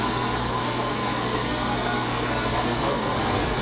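Banana-type polyurethane pouring machine running in a factory: a steady mechanical hum and hiss with a thin constant whine, no distinct strokes or clanks.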